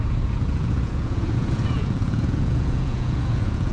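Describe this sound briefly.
AKT NKD 125 motorcycle's small single-cylinder engine running steadily under way, with constant low road and engine rumble.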